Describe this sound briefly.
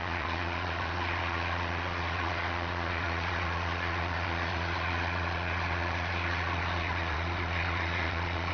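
TE33AC diesel locomotive with its twelve-cylinder diesel engine running, approaching and growing slowly louder.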